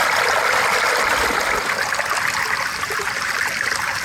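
Rainwater from the previous night running and trickling over the rocks of a flooded hiking trail, a steady even rush that eases slightly toward the end.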